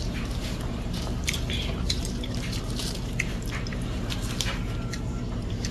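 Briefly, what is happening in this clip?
Mouth sounds of a person chewing food, with small irregular clicks scattered throughout, over a steady low hum.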